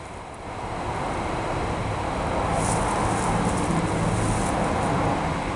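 A vehicle going by: a broad road rumble that swells over a few seconds and then fades.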